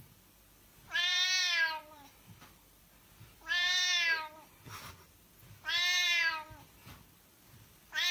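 A long-haired colorpoint cat meowing loudly four times at an even pace, each meow drawn out for about a second, one every two and a half seconds or so.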